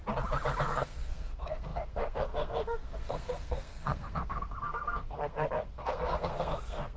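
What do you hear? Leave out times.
Geese honking over and over, with calls overlapping in quick succession.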